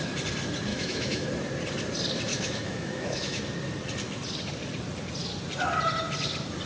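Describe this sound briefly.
Birds chirping in repeated short calls over steady outdoor background noise.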